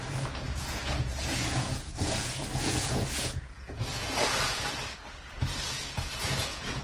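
Loose gym chalk powder rubbed, sifted through fingers and swept by hands, giving a soft rustling hiss in several swells. It dips briefly about three and a half seconds in, and a few light taps come near the end as the hands pat and press the powder.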